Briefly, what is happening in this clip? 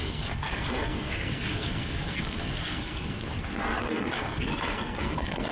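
Mountain bike riding down a rough, rutted dirt singletrack: steady tyre and wind rumble on the camera microphone, with several sharp knocks and rattles from the bike as it hits bumps.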